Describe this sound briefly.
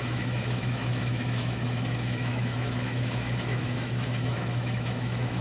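1957 Blackstone 350 automatic washer running with a steady motor hum and water sloshing around the load of clothes in its stainless tub.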